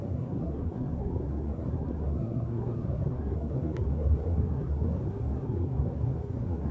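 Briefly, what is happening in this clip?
A steady low rumble, with two faint sharp clicks.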